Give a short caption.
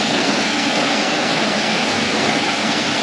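Water pouring steadily into an aquarium tank, its surface splashing and churning.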